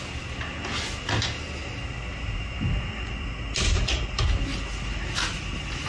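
A few light clicks and knocks. The sharpest comes about three and a half seconds in, with two smaller ones just after it.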